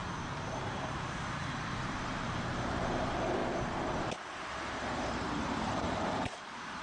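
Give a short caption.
Plastic retaining clips snapping loose as the carpeted footwell side trim panel of a Tesla Model 3 is pried off with a plastic trim tool: about five sharp clicks.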